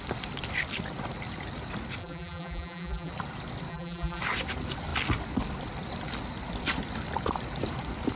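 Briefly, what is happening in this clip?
A thin trickle of water running over rock, with a scattering of footsteps and sharp knocks on stone.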